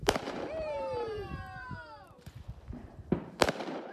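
Fireworks going off: a sharp bang a moment in and two more close together near the end. Between the first bang and the last two, a long falling tone sounds for about a second and a half.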